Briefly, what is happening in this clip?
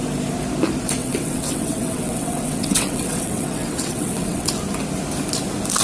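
Close-miked chewing of raw cucumber and biriyani, faint, with scattered sharp crunches and mouth clicks.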